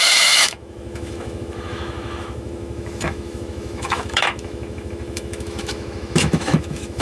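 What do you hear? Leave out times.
Cordless drill with a countersink bit running in short bursts, chamfering the edge of a drilled hole in 6 mm plywood.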